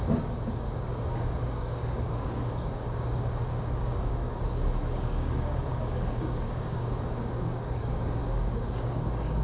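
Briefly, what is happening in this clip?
Steady low hum and rushing background noise of a restaurant dining room, with a few light clinks of a knife and fork against a plate.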